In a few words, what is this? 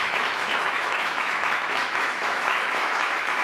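applause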